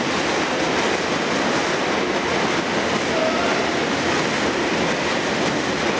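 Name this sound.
freight train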